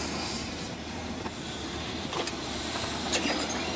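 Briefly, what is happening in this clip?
Cat 325DL excavator's diesel engine running steadily under load while its demolition grapple grabs, scrapes and drops broken concrete and steel rebar, with irregular clattering and metallic knocks from the debris.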